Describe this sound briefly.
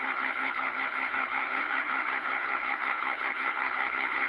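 Automatic pet feeder's small electric motor and gear train turning the scoop drum.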